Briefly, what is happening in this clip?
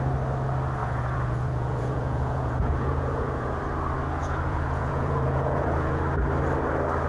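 Helicopter passing over.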